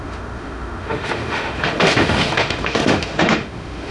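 Brown paper takeout bag rustling and crinkling in a burst of irregular crackles as hands dig through it and lift it, busiest over the second half.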